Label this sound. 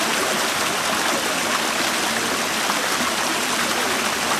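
water feature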